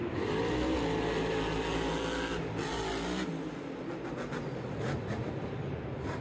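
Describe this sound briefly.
Monster truck's supercharged V8 engine revving hard, its pitch rising and falling again and again as the throttle is worked.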